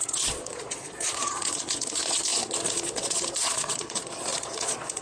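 Foil wrapper of a Bowman Chrome baseball card pack crinkling and tearing as it is pulled open and the cards slid out. The crackling comes in irregular bursts and is loudest about two-thirds of the way through.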